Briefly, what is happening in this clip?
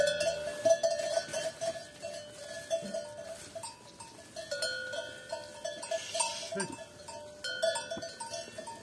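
A cowbell on a cow's collar clanking over and over, its ringing tone pulsing through the whole stretch.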